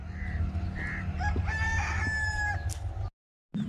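A rooster crowing once: a call of about a second and a half that rises and then holds, over a steady low rumble. Two short high notes come just before it, and the sound drops out briefly near the end.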